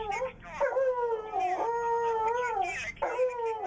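Dog howling: a run of long howls, each holding a pitch and then gliding up or down, with short breaks between them.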